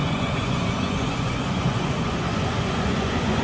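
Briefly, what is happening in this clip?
Siemens Desiro electric multiple unit standing with a low steady hum.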